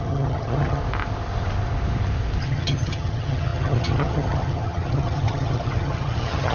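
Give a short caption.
Boat's inboard engine running steadily with a low hum, water rushing along the hull and wind buffeting the microphone.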